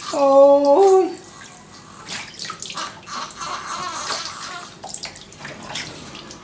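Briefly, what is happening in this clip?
Water splashing and trickling in a plastic baby bathtub as a hand scoops and rubs water over a newborn's head and body.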